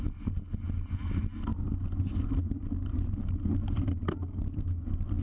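Wind rushing over a bike-mounted camera's microphone, with the rumble and rattle of a mountain bike rolling fast over a dirt trail. There is a sharper click about four seconds in.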